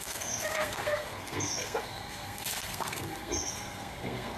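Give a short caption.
Chickens clucking softly amid scattered clicks and knocks, with a few short high bird chirps and a faint steady hum underneath.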